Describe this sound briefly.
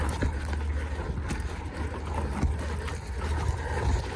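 Wind buffeting the microphone of a mountain bike in motion, with many short knocks and rattles from the bike going over rough ground.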